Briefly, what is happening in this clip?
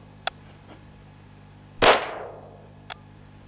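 AR-15 rifle with a .223 Wylde barrel firing 55-grain XM193 full metal jacket rounds.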